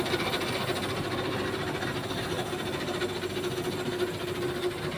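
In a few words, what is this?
tow truck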